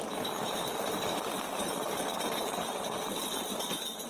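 Mooncool TK1 electric trike on 3-inch tires rolling over a rough trail: steady tyre noise with irregular rattles and knocks from the wheels and frame.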